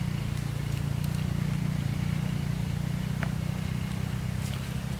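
A motor running steadily with a low, even drone. A few light clicks sound over it.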